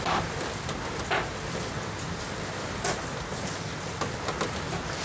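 Three brief, sharp clicks or knocks, spaced about a second and then nearly two seconds apart, over a faint steady room hiss.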